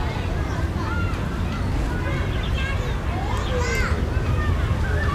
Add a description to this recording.
In the park, Rode NT4+Zoom H4n